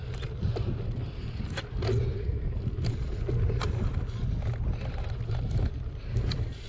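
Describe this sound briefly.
Wind buffeting a bike-mounted camera's microphone over the rattle and sharp clicking knocks of a mountain bike ridden over a dry, rough dirt trail.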